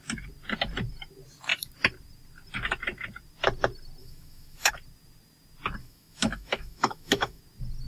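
Typing on a computer keyboard with mouse clicks: quiet, irregular key taps and clicks, over a faint steady high-pitched whine.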